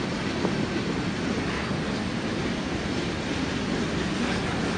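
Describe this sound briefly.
Freight cars rolling past on the rails, a steady noise of wheels running over the track.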